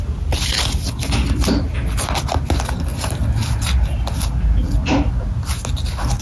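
Cardboard game cards being fanned out and slid against one another in the hand, a few faint scattered swishes and soft clicks.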